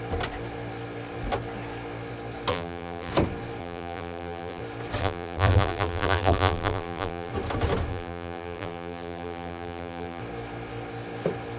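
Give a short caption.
Hammer striking a screwdriver wedged between a Westerbeke generator's back end and its engine block to pry the back end off.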